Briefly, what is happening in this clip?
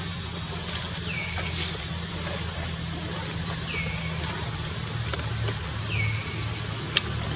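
Outdoor ambience: a steady high insect whine.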